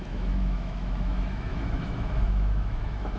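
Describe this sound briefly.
A Jeep's engine running at low speed as it crawls over a rocky trail, heard from inside the cab as a steady low hum, with a few sharp clicks and knocks from the rocks and the body.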